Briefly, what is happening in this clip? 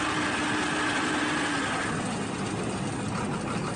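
Diesel engine of a Howo three-axle dump truck running at steady raised revs with a steady tone while its hydraulic hoist tips the loaded bed to dump sand.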